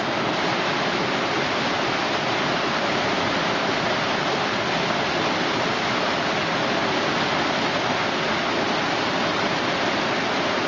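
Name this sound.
river rapids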